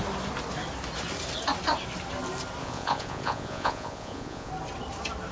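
Bantam chickens giving a handful of short, quiet clucks.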